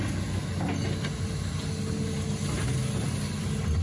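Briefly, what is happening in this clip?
Hitachi Zaxis 210F amphibious excavator's diesel engine running steadily under working load while it digs and swings, with a steady low hum and a few sharp knocks spread through.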